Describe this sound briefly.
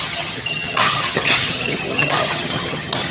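Badminton rally: several sharp racket strikes on the shuttlecock, with people talking in the background.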